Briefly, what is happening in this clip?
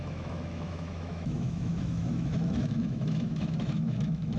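Farm machine engines running steadily, heard across several short clips that change abruptly in level and pitch.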